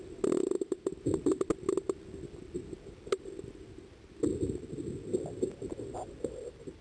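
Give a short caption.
Muffled water sloshing and irregular knocks and clicks, heard through the microphone of a small waterproof camera held underwater beside a kayak.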